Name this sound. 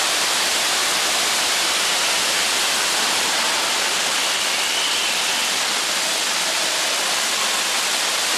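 fireworks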